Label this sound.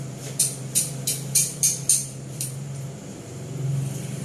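tongs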